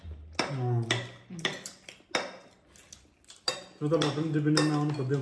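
A metal spoon clinking against a plate a few times, with a man talking around a second in and again from about four seconds.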